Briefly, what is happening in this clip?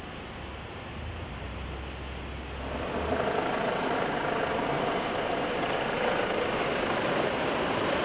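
Rushing floodwater from a swollen stream, with the steady drone of an engine running underneath that shifts in pitch a few times.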